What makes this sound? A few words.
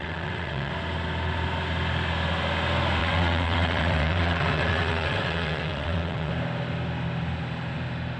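truck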